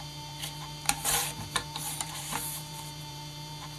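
Envelope paper being handled and slid on a plastic paper trimmer: a short scratchy rustle about a second in, a fainter one later, and a few light clicks, over a steady electrical hum.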